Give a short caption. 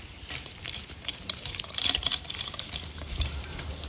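Wire whisk beating cake batter in a glass bowl.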